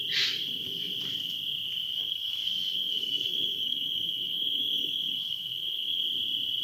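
Crickets trilling steadily at night, one continuous high-pitched chirring tone, with a brief scratchy rustle about half a second in.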